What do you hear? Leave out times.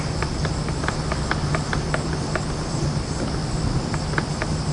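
Steady high chirring of insects, with faint clicks and scrapes of a stirrer working through a can of paint and a low steady hum underneath.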